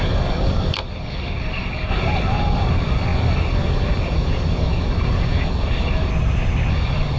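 Steady low wind rumble on the microphone, broken about half a second in by one sharp click.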